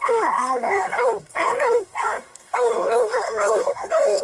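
Several hunting hounds baying together, their overlapping calls rising and falling. The baying drops out briefly about halfway through, then resumes.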